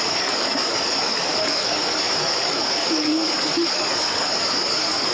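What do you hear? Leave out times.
Steady, unbroken high-pitched drone of forest insects.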